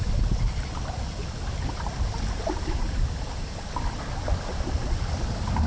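Low rumble of distant thunder from a passing thunderstorm, swelling louder near the end.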